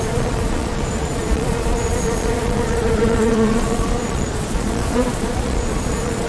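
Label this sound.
insect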